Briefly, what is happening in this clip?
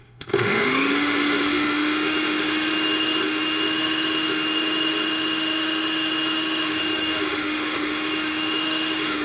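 Personal bullet-style blender running steadily as it purées chimichurri sauce.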